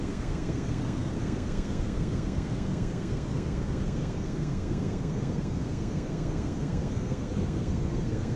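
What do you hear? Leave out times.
Steady rush of fast-moving river water mixed with wind on the microphone.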